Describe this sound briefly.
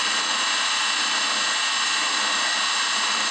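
Grizzly G0704 benchtop milling machine running steadily with a steady high whine, its small end mill taking light cuts from a metal part that is fed in by hand.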